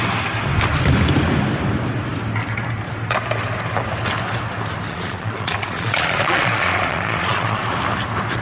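Hockey skates scraping and carving on the ice during a shooting drill, with several sharp cracks and thuds of sticks striking pucks and pucks hitting the boards, the loudest about a second in, over a steady low hum.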